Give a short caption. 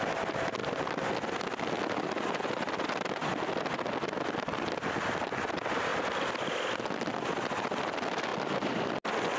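Heavy wind buffeting on the camera's microphone from a car moving at highway speed, a steady rushing noise.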